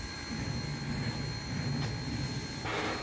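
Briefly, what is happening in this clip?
Turntable turning with the Edison #1 steam locomotive on it: a steady low rumble and steam hissing, with a run of irregular clanks and knocks.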